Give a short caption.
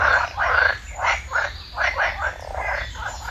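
A chorus of many frogs croaking at once, the calls overlapping into a continuous, rising and falling din.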